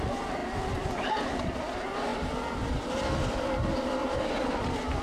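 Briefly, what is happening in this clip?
Specialized Turbo Levo e-bike's mid-drive motor whining steadily under pedal assist, its pitch wavering slightly with cadence. Frequent low knocks and rumble come from the tyres over the stony trail.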